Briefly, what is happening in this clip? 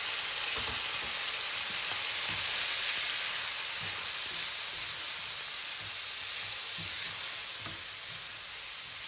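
Food frying in oil in a pan.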